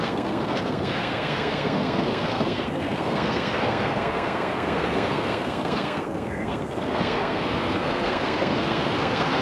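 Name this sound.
wind noise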